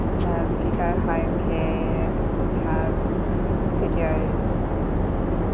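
Steady, loud cabin noise of a Boeing 787 Dreamliner airliner, a low rumble that holds even throughout, with faint voices heard over it now and then.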